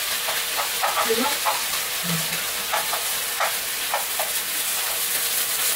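Sliced pork sizzling as it stir-fries in a wok, with a wooden spoon knocking and scraping against the pan now and then as it is stirred.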